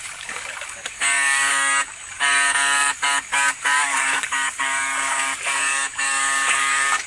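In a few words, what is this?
electrofishing stunner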